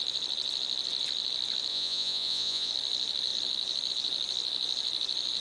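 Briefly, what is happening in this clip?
A continuous chorus of calling animals: a high, rapidly pulsing trill that holds steady.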